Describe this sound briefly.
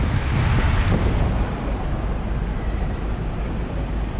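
City street traffic: bus and car engines running and passing close by, with a steady rumble throughout.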